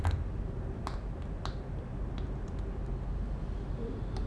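Mayonnaise squeezed from a plastic squeeze bottle into a small ceramic dish, with a quick run of sharp clicks and pops at the start and a few single clicks after. A steady low hum sits underneath.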